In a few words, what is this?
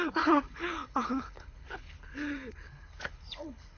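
monkey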